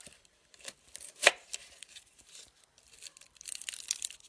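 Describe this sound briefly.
Red onion being peeled with a kitchen knife on a wooden cutting board: the dry, papery skin tearing and crinkling in short spells, with irregular sharp taps of the knife against the board.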